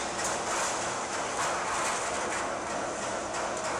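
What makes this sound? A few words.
metalworking noise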